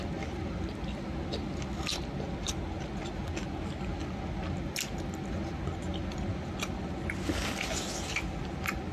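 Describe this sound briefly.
Close-miked chewing of kimbap, soft and low, with scattered small clicks and taps throughout.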